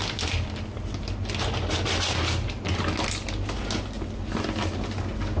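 Clear plastic zip-lock bag crinkling and rustling in the hands as it is worked over a pizza base and its zip strip pinched shut. The crackles come irregularly, the loudest about two seconds in.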